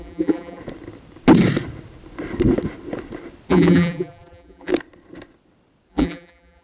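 Two loud shotgun shots about two seconds apart, each trailing off briefly, followed by two shorter, quieter sharp cracks.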